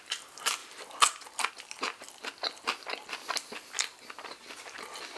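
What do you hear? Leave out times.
Close-miked chewing and lip smacking of a shawarma wrap, a steady run of short, wet mouth clicks.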